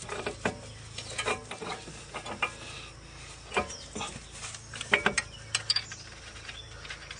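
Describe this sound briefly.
Scattered metal clicks and knocks from a new CV axle's splined shaft being slid into the wheel hub and the steering knuckle being worked onto it.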